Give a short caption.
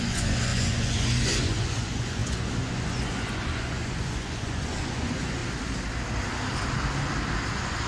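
Road traffic.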